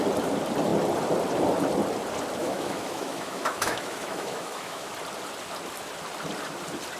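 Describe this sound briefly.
Steady rain falling.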